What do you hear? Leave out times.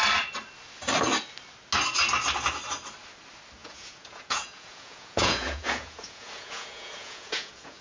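Metal stove parts clattering as they are handled and set down.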